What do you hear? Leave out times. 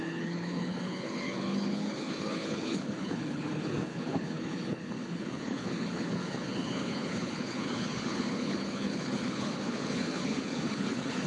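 Supercharged four-cylinder of a 2004 Saturn Ion Red Line, heard from inside the cabin, pulling hard.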